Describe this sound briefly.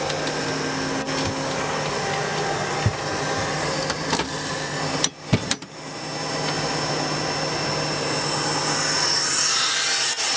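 Gulfstream G-IISP's jet turbine running: a loud, steady rushing hiss.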